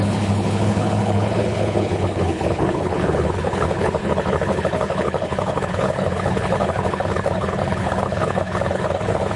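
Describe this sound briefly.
Saleen S7 Twin Turbo's 7.0-litre twin-turbocharged V8 starting up: it catches at once and settles into a steady idle.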